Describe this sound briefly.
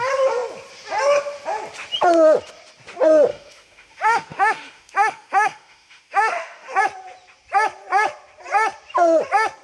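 A pack of bear hounds barking treed at a bear up a tree.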